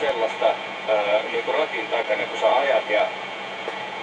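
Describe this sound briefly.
Talk from a radio playing in the background, a speaking voice that sounds thin, with no bass, and carries on through the whole stretch.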